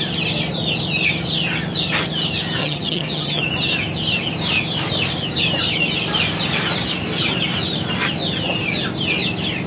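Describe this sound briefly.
Chickens: a brood of chicks peeping without pause, many short high chirps that fall in pitch, over a steady low hum.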